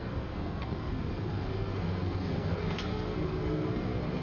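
Street traffic: a steady low rumble, with an engine's hum coming in about two seconds in. A single sharp click sounds about three seconds in.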